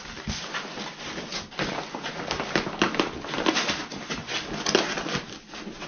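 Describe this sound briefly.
Gear being handled and packed into a padded foil bag: irregular rustling, scraping and clicking.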